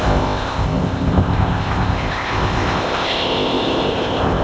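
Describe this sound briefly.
Wind buffeting the microphone over the steady wash of small waves breaking on the shore.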